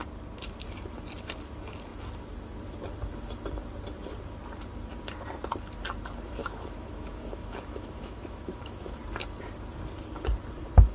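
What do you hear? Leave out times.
Close-up chewing and biting on braised pork spare ribs: many short wet mouth clicks and smacks scattered through.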